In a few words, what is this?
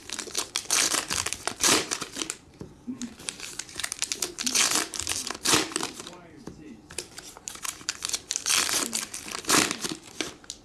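card pack wrapper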